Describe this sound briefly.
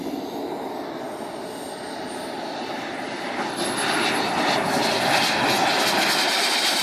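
Turbine engine of a radio-controlled F-100 Super Sabre model jet at takeoff power on its takeoff roll: a high whine over a jet rush.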